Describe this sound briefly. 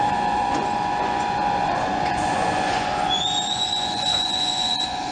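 Trumpf TruMatic CNC punch press running: a steady mechanical hum with held tones.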